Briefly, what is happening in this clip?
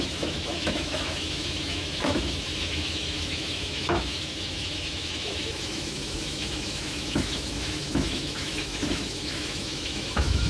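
Bazlama flatbread dough sizzling in a lightly oiled electric pan: a steady frying hiss.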